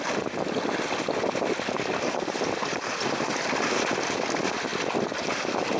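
Water rushing and splashing along the hull of an MX-Ray sailing dinghy heeled over and moving fast, with frequent short splashes of spray. Wind buffets the microphone throughout.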